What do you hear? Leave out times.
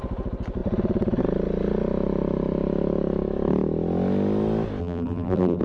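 Big-bore KTM 690 single-cylinder engine under way, pulling hard.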